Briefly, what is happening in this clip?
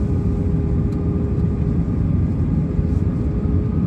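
Airbus A319 passenger cabin noise in descent: a steady low rush of airflow and engine noise.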